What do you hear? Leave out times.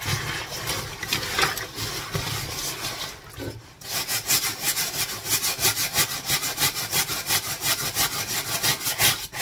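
A scrubbing brush and rubber-gloved hands scrubbing a wet puffer jacket in detergent, in repeated back-and-forth strokes.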